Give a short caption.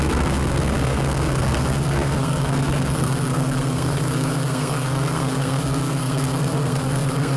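Multirotor drone's motors and propellers humming loudly and steadily.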